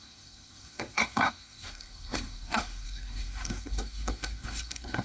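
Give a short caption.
Hard hollow knocks of bamboo on bamboo as rungs are fitted into holed bamboo chair legs.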